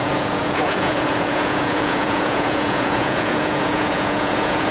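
Steady hum of workshop machinery, an even noise with one constant low tone running under it, with a single short knock about a second in.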